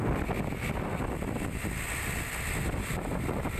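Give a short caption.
Wind buffeting the microphone over the steady rumble of a moving truck, heard from its open cargo bed.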